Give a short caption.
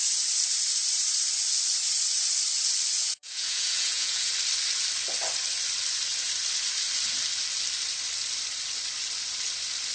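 Ribeye steak searing in a very hot, oiled pan: a loud, steady sizzle that starts suddenly, with a few faint clicks of a utensil against the pan.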